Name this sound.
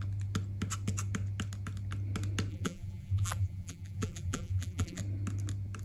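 clicks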